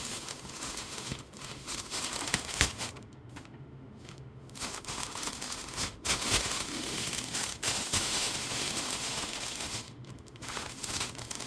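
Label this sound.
plastic bag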